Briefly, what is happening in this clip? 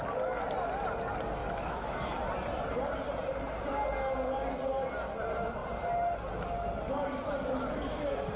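Engines of a pack of banger-racing vans running together.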